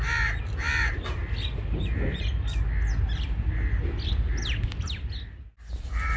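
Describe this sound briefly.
Crows cawing outdoors.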